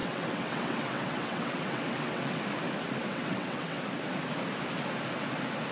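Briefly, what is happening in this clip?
Steady, even rushing ambience of an indoor swimming pool hall.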